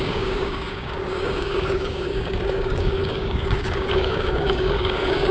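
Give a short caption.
Wind rushing over the microphone of a camera worn by a bike rider, mixed with tyres rolling and crunching on packed dirt through a dirt-jump line, with a steady hum underneath.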